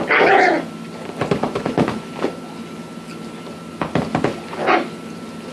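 Miniature Schnauzer puppy giving a few short barks while playing, the loudest near the start, with scuffling clicks from its paws on the couch fabric.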